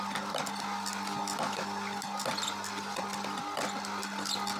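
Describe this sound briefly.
Horizontal slow (auger) juicer running with a steady motor hum as it crushes pineapple chunks.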